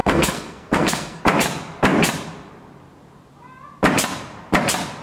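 Pneumatic coil nailer firing nails into wood siding boards: seven sharp shots, four in quick succession about two-thirds of a second apart, then a pause and three more. A faint short high call is heard in the pause.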